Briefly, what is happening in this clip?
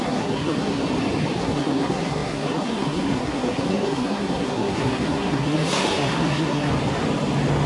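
An ED250 Pendolino electric trainset rolls slowly along the platform with a steady rumble of wheels and running gear.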